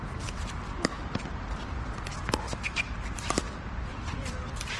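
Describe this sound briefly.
Pickleball paddles striking a plastic ball during a rally.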